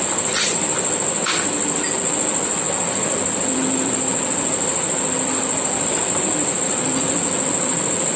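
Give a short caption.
Crisp fuchka (panipuri) shells cracking as they are poked open for filling.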